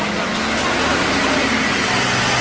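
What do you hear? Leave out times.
City street traffic at close range: a vehicle engine running loudly nearby, its pitch shifting, over a steady din of traffic and crowd hubbub.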